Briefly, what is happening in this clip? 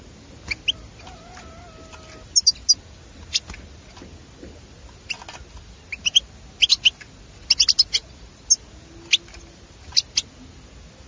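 European goldfinch giving short, sharp, high calls, scattered singly and in quick runs of two or three.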